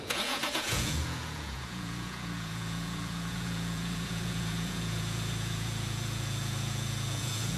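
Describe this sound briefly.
BMW S54 3.2-litre straight-six, its individual throttle bodies open with the airbox off, started for the first time on a newly fitted MAP sensor and CSL tune. A few light clicks.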